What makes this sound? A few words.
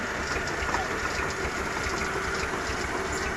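truck engine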